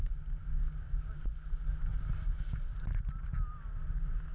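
Wind rumbling hard on an action camera's microphone as a towed tube skims behind a motorboat at speed, with water spray hissing and sharp knocks and slaps as the tube bounces over the wake.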